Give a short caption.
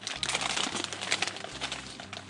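Plastic snack bag crinkling as it is opened and chips are shaken out onto a wooden plate.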